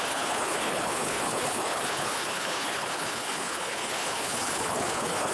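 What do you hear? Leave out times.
Sea waves washing onto a sandy beach.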